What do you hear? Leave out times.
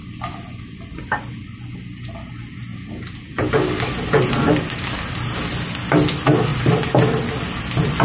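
Seasonings sautéing in hot oil in a pan.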